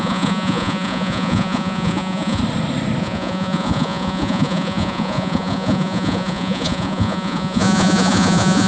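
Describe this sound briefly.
John Deere combine harvester running steadily while cutting wheat and unloading into a tractor-drawn grain cart alongside, a dense low engine and machinery drone.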